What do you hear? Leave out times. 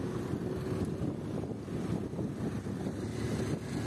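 Vehicle on the move with steady road and wind noise, heard while riding.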